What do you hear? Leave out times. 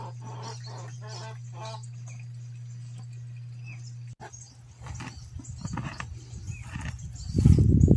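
A horse being hand-fed over a fence. Mostly faint scattered sounds over a low steady hum.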